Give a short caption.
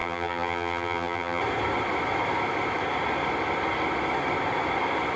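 A steady machine-like hum and hiss that does not change.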